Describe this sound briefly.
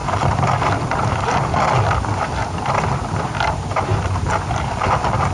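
Wind buffeting the microphone of a camera hung from a tethered balloon, with many irregular clicks and knocks from the swaying camera rig.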